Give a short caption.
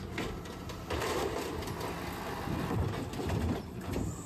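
Automated side-loader garbage truck working its lifting arm: the diesel engine running under repeated bangs and clatters of plastic carts being gripped, lifted and dropped, with hisses of air.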